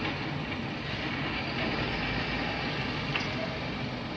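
MAN TGM 26.340 recycling truck's six-cylinder diesel engine running at low speed as the truck pulls away and turns: a steady low rumble.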